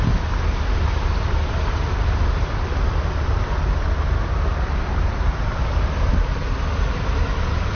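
Wind buffeting the microphone as a steady low rumble, over an even, continuous rushing noise.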